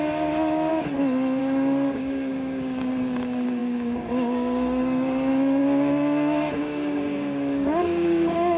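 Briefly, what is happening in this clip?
Kawasaki ZX-25R's 249 cc inline-four engine running through an Orion aftermarket exhaust, its pitch rising and falling steadily with a few sudden steps up and down.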